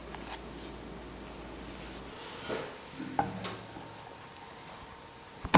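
Metal fluted tart tin being handled and set down on a metal wire cooling rack: a few soft knocks and a cloth rustle, then one sharp clank near the end as the tin lands on the rack.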